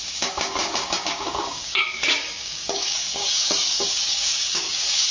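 Steel spatula scraping and clicking against a frying pan as dry spice powders are stirred into frying onion paste, over a steady sizzle that grows louder in the second half.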